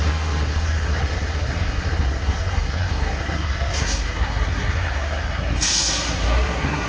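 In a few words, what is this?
truck engine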